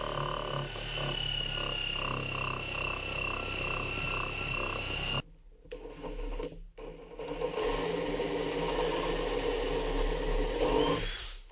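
Angle grinder with a sanding disc running on a wooden slab, a steady high whine with a pulsing tone under it, for about five and a half seconds. After a short break, a cordless drill bores a hole into the wood, loudest from about eight to eleven seconds in.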